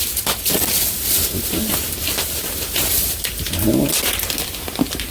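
Wood fire crackling in a tipi stove area, with sporadic sharp snaps, mixed with the rustle and clicks of gear being handled; a short low hum rises about four seconds in.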